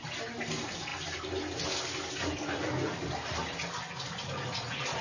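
Shower water running behind the curtain, a steady rush of spraying water.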